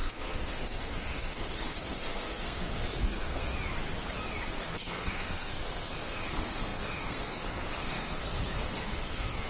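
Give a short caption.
Crickets trilling in a steady, high, unbroken chorus.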